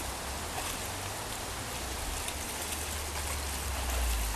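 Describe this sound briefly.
Shallow creek water running and rippling over gravel as a steady hiss, with a few faint small splashes.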